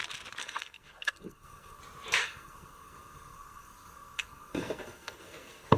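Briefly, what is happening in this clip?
Plastic wrap and butcher paper rustling softly as raw oxtails are unwrapped by hand.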